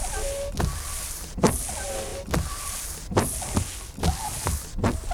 Sound effects > Vehicles
Ford 115 T350 - Windscreen wiper (edge top)
115, 2003, 2003-model, 2025, A2WS, August, Ford, Ford-Transit, France, FR-AV2, Mono, Old, Single-mic-mono, SM57, T350, Tascam, Van, Vehicle